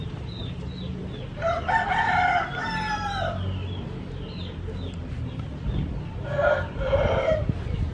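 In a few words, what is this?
rooster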